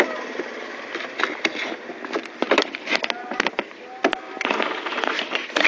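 Irregular sharp clicks and knocks of hands handling plastic scooter body panels close to the microphone, loudest about three seconds in and again near the end.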